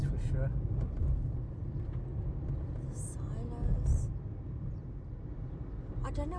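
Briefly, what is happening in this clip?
Car driving on city streets, heard from inside the cabin: a steady low rumble of road and engine noise.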